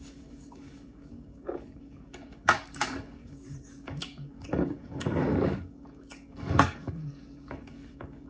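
Close-up eating sounds: chewing, with cutlery clicking and scraping on plates and toast in short separate strokes, the loudest about four and a half and six and a half seconds in, over a steady low hum.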